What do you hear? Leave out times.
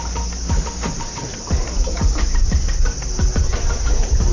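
Insects droning steadily in a high band, over irregular clicks and splashy sputters from a double-swisher topwater lure as it is twitched across the water surface.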